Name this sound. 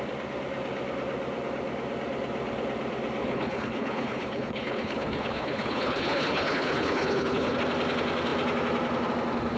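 diesel locomotive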